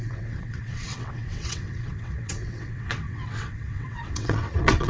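Knocks and bumps as a handheld phone camera is carried through a closet doorway: a few light clicks, then a quick cluster of louder knocks near the end, over a steady low hum.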